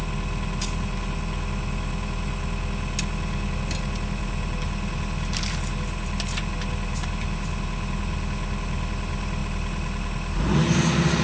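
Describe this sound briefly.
Diesel engine of a piece of earthmoving equipment running steadily.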